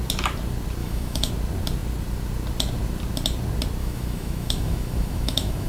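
Scattered clicks of a computer mouse and keyboard at irregular intervals, some in quick pairs, over a faint steady low hum.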